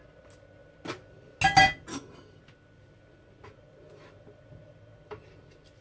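Metal kitchenware clinking: one brief ringing clatter about a second in, with a few lighter taps and knocks around it.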